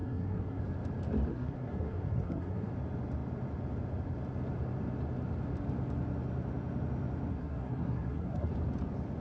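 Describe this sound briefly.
Detroit Diesel Series 60 inline-six diesel of an MCI D4000 coach bus running, heard from inside the bus.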